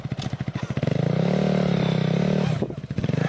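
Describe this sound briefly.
Honda CRF250R dirt bike's single-cylinder four-stroke engine ticking over at low revs.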